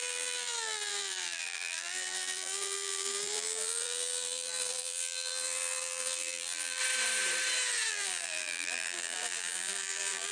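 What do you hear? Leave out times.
Dremel rotary tool running at high speed and grinding the rock base off a coral frag. Its whine sags in pitch each time the bit bites into the rock and picks up again as it frees.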